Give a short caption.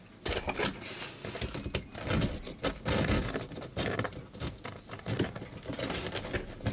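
Close-up handling sounds of a model railway signal being fitted into a polystyrene baseboard.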